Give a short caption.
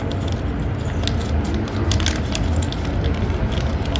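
A tabby cat eating from a bowl of dry kibble and wet food.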